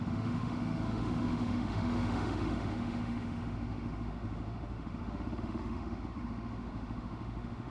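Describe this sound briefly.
Suzuki DR-Z400's single-cylinder four-stroke engine running while the motorcycle is ridden.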